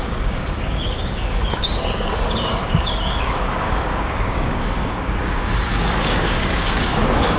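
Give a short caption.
Road traffic passing, with two vehicles swelling louder.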